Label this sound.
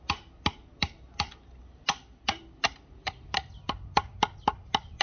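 machete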